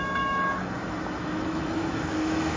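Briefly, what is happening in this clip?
Railroad grade-crossing bell dinging steadily over the low rumble of a passing stack train.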